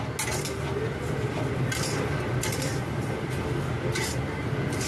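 Dry rice grains poured into an iron kadai, with a few sharp clinks of metal on the pan over a steady low hum.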